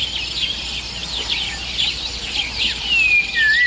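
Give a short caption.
Savanna ambience: a dense chorus of high bird chirps throughout.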